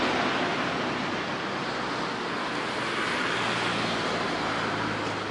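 Steady rushing noise of road traffic with a low engine hum under it, cutting off suddenly at the end.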